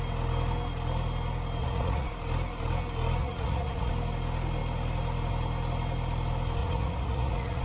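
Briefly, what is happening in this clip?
The four-cylinder diesel engine of a JCB 3DX backhoe loader running steadily as the machine drives and works its front loader bucket, with a constant low drone and brief dips in level a few times.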